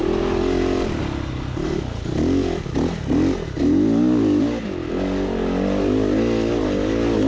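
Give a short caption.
GPX FSE 450R four-stroke dirt bike being ridden, its engine revving up and down over and over as the throttle is worked.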